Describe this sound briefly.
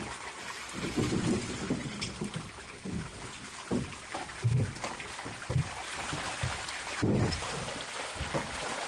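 A dense school of small fish such as sardines thrashing at the surface of a hauled lift net, a steady fizzing splash of churned water. A few dull thumps stand out.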